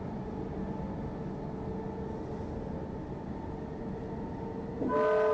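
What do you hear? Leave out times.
Onboard running noise of an Alstom Comeng electric suburban train at speed: a steady rumble of wheels on track with a faint whine from the traction motors that rises slowly in pitch.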